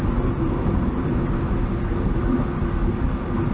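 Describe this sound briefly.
Steady low rumble of a vehicle driving along a highway, road and engine noise without a break.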